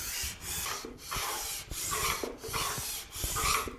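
Single-cut flat file, held square by a wooden block, rasping back and forth along the metal edge of a table saw's miter slot in about six even strokes of roughly two-thirds of a second each. The slot edge is being filed down because the miter guide bar sticks in it.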